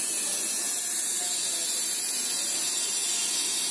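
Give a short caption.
Dragonhawk sidewinder rotary tattoo machine running on 9 volts: a steady, high, even whir from its motor and needle drive.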